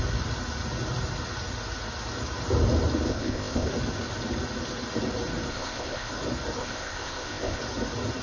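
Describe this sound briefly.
Steady rain falling, an even wash of noise.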